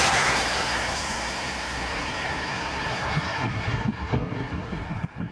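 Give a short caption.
InterCity 125 High Speed Train, with a Class 43 diesel power car at each end, passing at speed.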